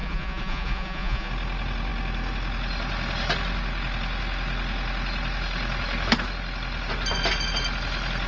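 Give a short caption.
A piece of heavy equipment's diesel engine idling steadily.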